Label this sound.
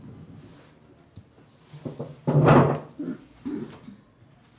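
crinkling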